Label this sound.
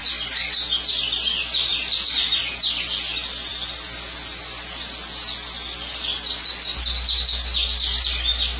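songbird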